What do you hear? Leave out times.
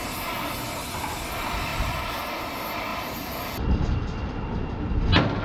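An oxy-acetylene torch flame hisses steadily as it heats a bent steel truck chassis rail.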